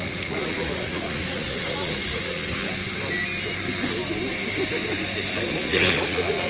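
Small electric RC helicopter (Align T-Rex 450) flying nearby: a steady rotor hum with a higher motor whine, under people talking in the background.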